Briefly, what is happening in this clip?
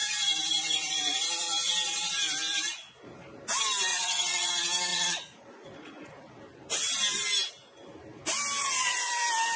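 Pneumatic right-angle die grinder with a sanding disc, run in about six short bursts, its whine rising and wavering as the disc bears on galvanized steel pipe to strip the zinc coating before welding.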